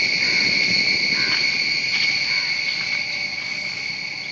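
Steady, high-pitched insect chorus: one unbroken drone that fades a little toward the end.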